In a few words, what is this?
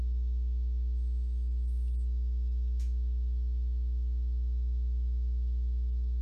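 mains hum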